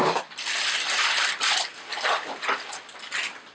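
Plastic bubble wrap crinkling and rustling as it is handled and pulled off a wooden flute, with one loud, sharp crackle near the start.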